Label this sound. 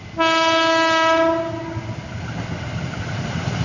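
electric train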